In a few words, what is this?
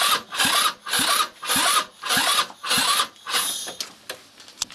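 scooter engine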